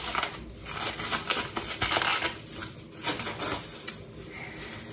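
Irregular rustling and crinkling of kitchen items being handled during food preparation, with a single sharp click about three and a half seconds in.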